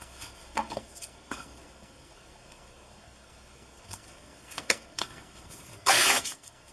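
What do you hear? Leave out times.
Handling noises of cloth and paper being moved and smoothed over a book cover on a cutting mat: scattered rustles and light knocks.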